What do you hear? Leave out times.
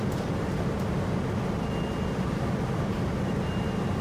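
Interior of a 2009 New Flyer DE40LF diesel-electric hybrid city bus in motion: its drivetrain runs with a steady low hum and a higher whine, amid cabin rattles and a few sharp knocks.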